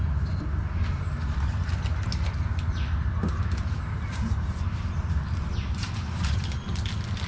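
Scattered small clicks and crackles as ripe palmyra fruits are handled and their skins peeled by hand, over a steady low rumble.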